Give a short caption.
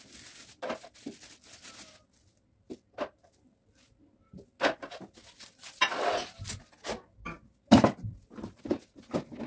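Kitchenware being handled and set down on a granite counter: scattered clicks, knocks and light clatter.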